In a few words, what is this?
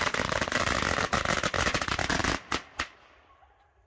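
firecracker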